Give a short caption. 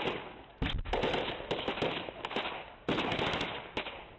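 Loud battle re-enactment gunfire and pyrotechnics: rapid crackling shots.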